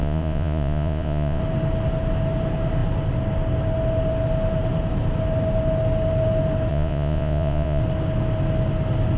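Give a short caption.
Semi-truck cab interior at highway cruising speed: the diesel engine's steady low drone mixed with tyre and road noise, with a faint constant whine above it.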